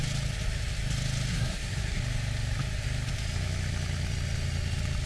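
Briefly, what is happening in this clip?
KTM 790 Duke's LC8c parallel-twin engine running through its stock exhaust at cruising speed.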